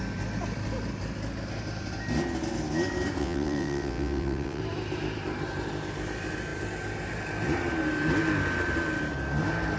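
Snowmobile engines running: a steady low rumble with a thin, steady high whine that gets louder about eight seconds in, and a few brief rises and falls in pitch.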